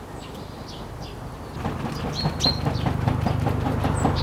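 Green plastic hand fan waved hard and fast over the firewood in a metal mangal, making quick rhythmic whooshing strokes about five a second from about one and a half seconds in, to fan the fire back to life after it had gone out. Birds chirp in the background.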